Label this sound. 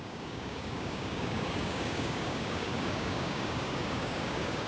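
ocean surf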